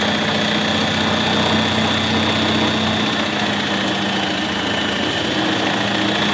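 Cordless drill spinning a Honda UT3 quarter-midget engine over by its flywheel nut, held back to a lower speed for an ignition timing check: a steady drill-motor whine over the hum of the engine turning.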